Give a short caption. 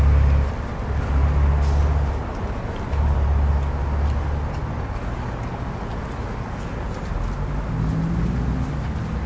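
Road traffic passing close by.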